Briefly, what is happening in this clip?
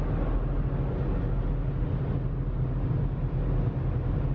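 Steady road noise inside a car cruising at highway speed: a constant low hum of engine and tyres.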